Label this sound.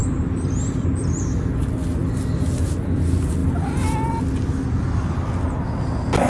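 cat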